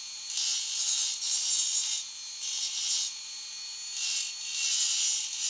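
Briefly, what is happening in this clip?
Small Dremel-type rotary tool spinning a diamond cutting disc through a glass DRO linear scale: a steady high-pitched whine.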